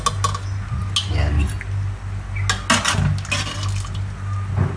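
A metal ladle clinking and scraping against an aluminium pot as it scoops parboiled stingray pieces out of the broth, with liquid sloshing and dripping. There are several sharp knocks, the loudest about three seconds in, over a steady low hum.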